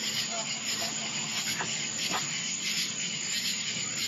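Crickets chirping in a steady, pulsing night chorus, with a low steady hum underneath.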